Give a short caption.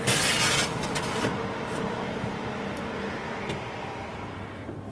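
Metal baking tray set onto an oven's wire rack and slid in.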